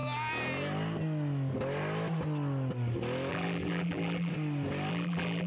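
Car engine held at wide-open throttle against its rev limiter, running at a steady high pitch that wavers up and down repeatedly as the limiter cuts in.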